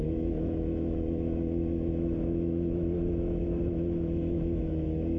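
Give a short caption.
Vehicle engine running on the move.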